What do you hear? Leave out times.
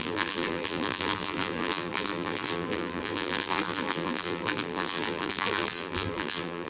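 Rapid, continuous clicking of a plastic 3x3 speed cube being turned fast through J-perm algorithms over and over.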